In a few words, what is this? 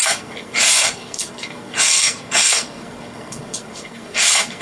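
electric screwdriver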